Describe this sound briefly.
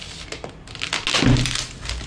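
Cardboard keyboard box being opened by hand: scattered knocks and scrapes, crinkling and tearing as the seal is cut.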